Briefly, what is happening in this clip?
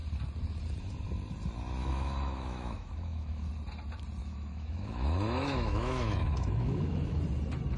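Engines straining to tow a pickup out of deep snow, heard from inside the pickup's cab: a steady low rumble with about seven runs where an engine revs up and drops back.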